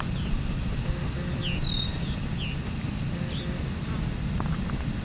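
Steady high insect drone with a few short, falling bird chirps scattered through it, and one sharp click near the end.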